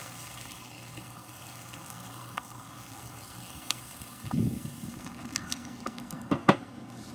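Food sizzling as it fries in a pan. A low thud comes about four and a half seconds in, and a few sharp clicks follow near the end.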